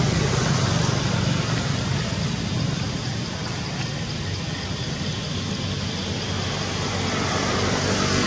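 Steady motor-vehicle engine and traffic noise, a continuous low hum, with an engine note that shifts in pitch near the end.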